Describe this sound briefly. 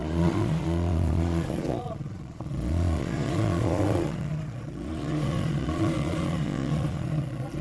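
Dirt bike engines revving up and down over and over as they climb a steep, rutted dirt trail.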